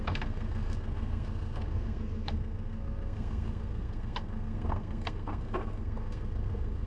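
Fishing boat's engine idling steadily, with a low hum, and scattered light clicks and taps on top.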